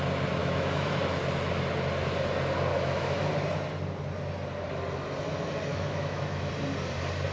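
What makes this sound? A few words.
excavator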